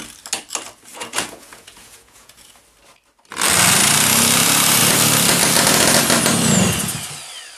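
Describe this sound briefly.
A power drill spins the two-stroke engine of a Simson SR50 scooter through its flywheel nut in an attempt to start it. The engine is cranked in two long spins.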